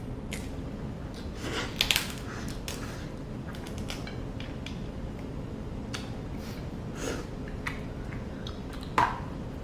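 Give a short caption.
Eating king crab by hand.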